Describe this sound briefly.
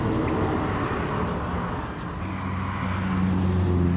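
Road traffic passing close by.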